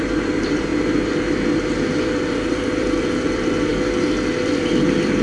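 Steady engine-and-sea rumble of a research ship, played back over loudspeakers into a room, with a steady hum running through it.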